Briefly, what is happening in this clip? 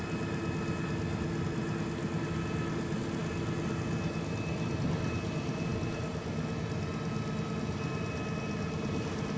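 MAN Lion's City G CNG articulated bus, its MAN E 2866 natural-gas engine running steadily at low revs, as at idle.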